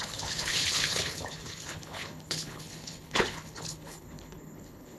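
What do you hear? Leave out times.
Water scooped from a plastic bucket with a metal dipper and poured out, splashing, in two spells.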